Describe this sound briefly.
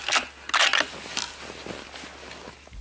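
Close rustling and rattling of gear being handled right by the microphone.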